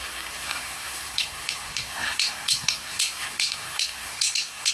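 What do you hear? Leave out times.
Two flint stones struck against each other by hand, trying to raise sparks.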